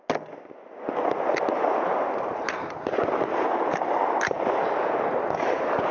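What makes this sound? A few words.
gunshot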